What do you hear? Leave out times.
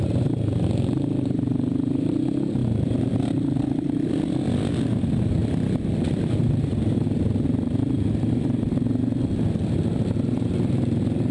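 Trail dirt bike engine running hard under throttle, heard close from the ridden bike, its revs rising and falling over and over as the rider opens and closes the throttle.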